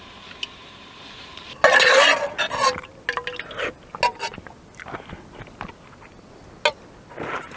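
Sudden loud clatter of a camera being grabbed and handled about two seconds in, then scattered knocks and clinks as it is carried.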